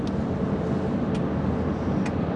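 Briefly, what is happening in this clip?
Steady low outdoor rumble with a faint hum.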